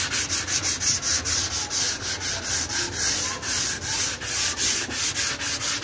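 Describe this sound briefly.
Body filler on a car door being dry-sanded by hand with a sanding pad.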